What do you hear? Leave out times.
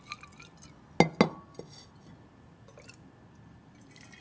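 Glass and ceramic pour-over coffee ware being handled: several sharp clinks and knocks as pieces are set down, including a quick double knock, with hot water swirled in a glass coffee server to warm it.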